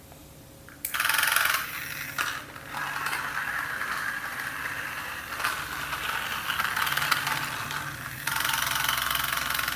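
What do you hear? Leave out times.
Small battery motor and plastic gears of a toy block truck running with a whirring rattle.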